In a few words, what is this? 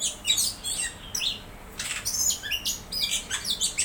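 bird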